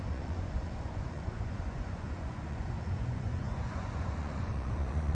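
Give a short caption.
Road traffic: a steady outdoor rumble of vehicles, swelling now and then as one passes.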